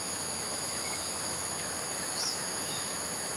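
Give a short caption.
Forest insects keeping up a steady, high-pitched drone on several pitches. Short bird calls, mostly quick curving, falling notes, come in scattered runs over it.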